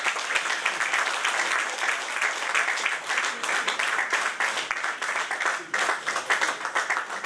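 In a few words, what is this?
applause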